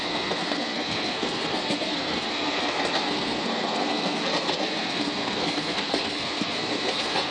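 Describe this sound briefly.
Train running at speed, heard from inside the carriage: a loud, steady rush of wheels on rail with a steady low hum and occasional clicks of the wheels over the track.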